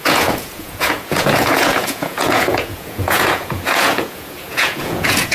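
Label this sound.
plastic bag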